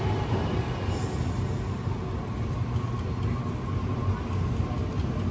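Sydney Trains Millennium (M-set) double-deck electric train rolling along the platform of an underground station as it slows to stop, a steady low rumble of wheels and carriages. A faint electric whine falls in pitch and fades about half a second in.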